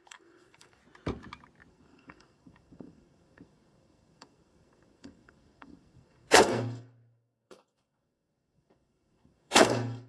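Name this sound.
rifle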